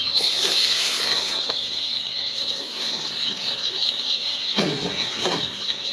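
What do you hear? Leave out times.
Dense, continuous chorus of many ducklings and chicks peeping together in crates.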